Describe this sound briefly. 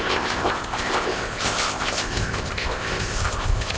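Springer spaniel splashing through a fast-flowing stream and pushing out into the bankside weeds, over the steady rush of the water, with scattered splashes and rustles.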